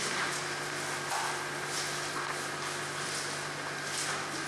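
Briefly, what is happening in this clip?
Paper rustling and pages being turned as a songbook and a plastic folder are leafed through.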